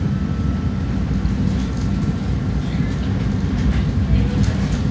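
Tram running along a city street, a steady low rumble that grows slightly louder.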